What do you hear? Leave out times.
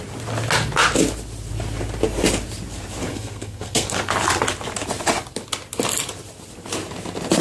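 A Marvel Legends action figure's cardboard box and plastic packaging being opened by hand.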